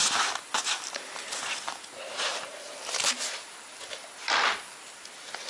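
Rustling of a cotton baby bodysuit being handled and smoothed out by hand, in short soft swishes, with a sharp tap just after three seconds and a louder swish about halfway through.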